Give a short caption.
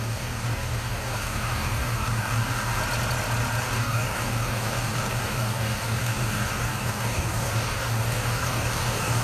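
The 6.6-litre Oldsmobile 403 V8 of a 1979 Trans Am idling steadily with the hood open.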